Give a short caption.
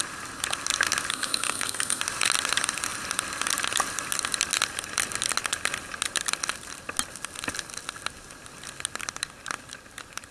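Raindrops striking the camera housing in heavy rain.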